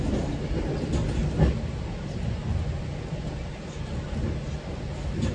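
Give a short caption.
GO Transit commuter train running along the track.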